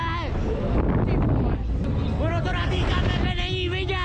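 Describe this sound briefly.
A rider yelling on a fairground thrill ride: several drawn-out yells with wavering pitch, over a steady rush of wind buffeting the onboard microphone.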